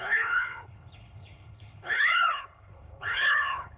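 A trapped kitten meowing three times, high-pitched calls of about half a second each that rise and fall in pitch.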